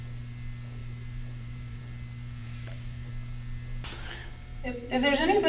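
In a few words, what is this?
electrical hum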